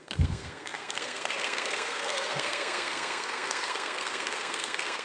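Audience applauding steadily, beginning about half a second in just after a short low thump.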